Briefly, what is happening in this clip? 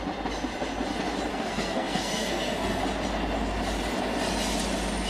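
MARC diesel commuter train passing, with an EMD GP40 locomotive at one end, its engine giving a steady low drone. The wheels click repeatedly over the rail joints.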